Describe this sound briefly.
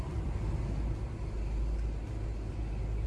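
Car driving, heard from inside the cabin.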